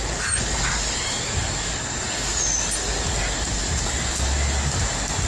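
Dog barking: a few short barks in quick succession at the start, then quieter.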